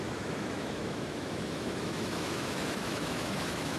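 Steady rush of a fast mountain river over a rocky bed, a constant noise that grows slightly louder toward the end.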